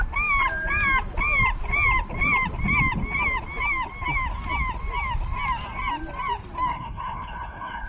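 Gull calling a long, even run of arching 'kyow' notes, about three a second, growing a little fainter toward the end, over a low rumble.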